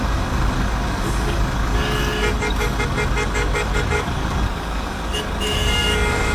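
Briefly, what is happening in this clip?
Traffic-jam sound of road vehicles.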